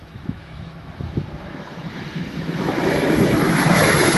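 Single-engine turboprop water bomber passing low overhead just after takeoff. The engine and propeller noise swells over a couple of seconds, peaks with a drop in pitch as the aircraft goes over, then begins to fade.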